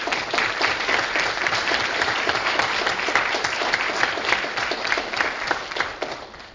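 Audience applauding: dense clapping that starts all at once and dies away over the last second or so.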